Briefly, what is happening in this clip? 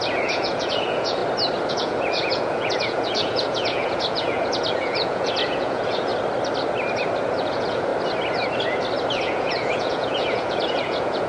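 Many small birds chirping over a steady rushing background.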